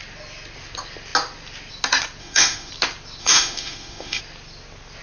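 Metal fork clinking against a plate about six times in quick succession, each a sharp clink with a brief ring. The loudest come about two and three seconds in.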